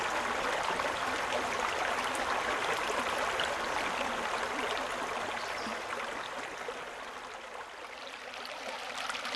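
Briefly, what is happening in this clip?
Shallow, rocky creek running over a riffle of stones: a steady rush and babble of water.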